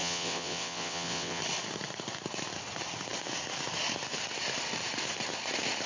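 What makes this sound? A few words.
firework fountain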